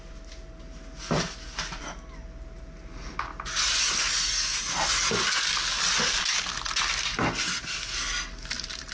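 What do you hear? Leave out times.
Styrofoam shipping box being handled and opened: foam lid and insert rubbing.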